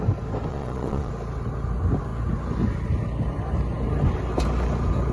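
Motor scooter's engine running steadily while riding, with wind rumbling on the microphone. A single sharp click about four and a half seconds in.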